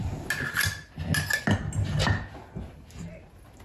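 Metal spoon clinking and scraping against a metal measuring cup while scooping soft butter. About six light clinks fall in the first two and a half seconds, some with a brief metallic ring.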